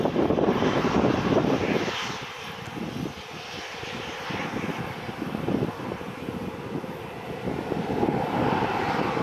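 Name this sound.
aircraft engine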